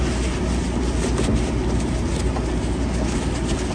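Steady low mechanical hum of room background noise, with a few faint clicks about a second and a half and two and a half seconds in.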